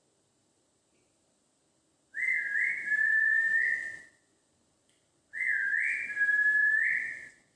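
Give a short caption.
Indian ringneck parakeet giving a harsh screech.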